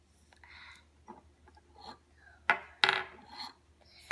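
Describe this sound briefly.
Painted wooden blocks of a Smart Games Day and Night puzzle being handled and slid onto wooden pegs on a wooden base, knocking and clacking against each other and the stand. The knocks are irregular and sharp.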